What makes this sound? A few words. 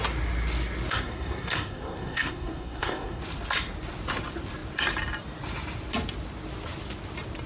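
garden tool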